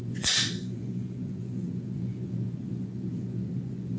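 A single sharp metallic click about half a second in, as a Cold Steel Ti-Lite folding knife's blade snaps into place in the hand.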